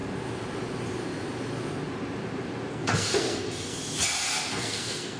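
CNC vertical machining center running with flood coolant spraying and splashing against the enclosure window during milling. It is a steady mechanical run at first; from about halfway in, loud hissing surges of spray come and go.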